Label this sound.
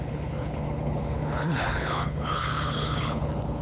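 breathing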